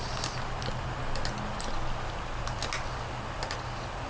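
Light, scattered clicks of a computer mouse, about ten over a few seconds, over a faint steady low hum.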